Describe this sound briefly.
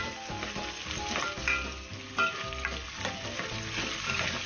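Sliced onion and ginger sizzling in hot oil in a stainless steel pot, with a white utensil scraping and tapping against the pot as they are stirred. The sizzle is steady, broken by frequent short clicks from the stirring.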